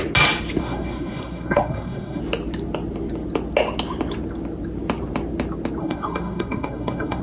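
A bottle of Frank's RedHot sauce being handled and tipped over a bowl: one sharp click about half a second in, a few smaller knocks, and faint scattered ticks and drips as the sauce is shaken out of the bottle's narrow spout.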